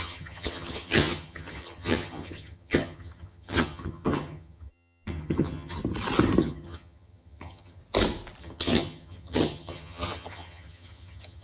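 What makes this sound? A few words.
slime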